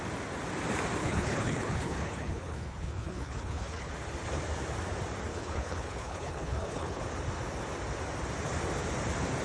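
Ocean surf washing ashore with wind buffeting the microphone, a steady rushing noise that swells a little about half a second in.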